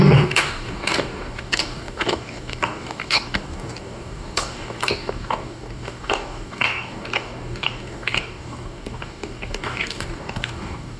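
A person chewing a mouthful of raw honeycomb with the lips closed: short, irregular smacking and clicking sounds go on throughout as the waxy comb is worked over. Honeycomb takes a long time to chew.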